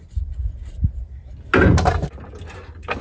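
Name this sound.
ratchet wrench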